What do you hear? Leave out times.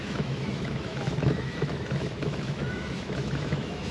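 Steady rumble of a bicycle riding along a gravel path: tyres rolling over the loose surface, with wind buffeting a handlebar-mounted microphone.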